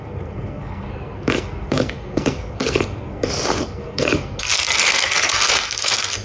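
A wire whisk knocks and scrapes against a stainless steel mixing bowl as flour is whisked into cheesecake batter. Near the end, baking paper crinkles for about two seconds as it is pressed into a round cake tin; this is the loudest sound.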